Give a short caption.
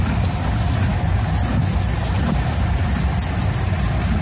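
Insects chirping steadily, a high, evenly pulsing trill, over a low outdoor rumble.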